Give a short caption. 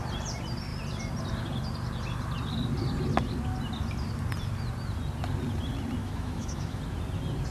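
Many small birds chirping and twittering, short overlapping calls scattered throughout, over a steady low rumble.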